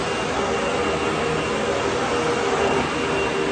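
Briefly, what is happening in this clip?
Hoover Tempo Widepath upright vacuum cleaner running steadily on a bare concrete floor: a constant motor drone with a steady hum and a faint high whine.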